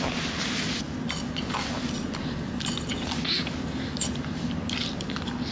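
Scattered small clicks and soft rustles of a baby's cup and clothing being handled close to the microphone, over a steady low hum.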